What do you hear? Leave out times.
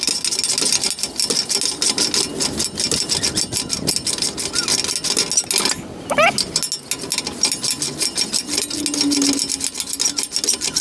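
Socket ratchet clicking rapidly as an already loose exhaust nut on the catalytic converter's tail-pipe flange is backed off.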